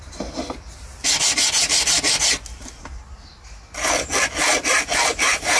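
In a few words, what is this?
metal filing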